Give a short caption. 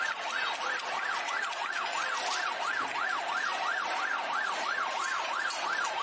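Fire engine siren sounding continuously in a rapid yelp.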